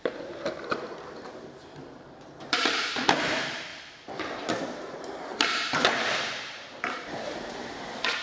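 Skateboard rolling on a smooth concrete floor, with sharp clacks of the board popping and landing several times.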